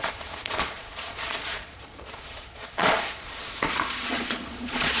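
Camping gear being handled: a few soft clicks, a sharp knock about three seconds in as something is set down, then rustling of items being picked up.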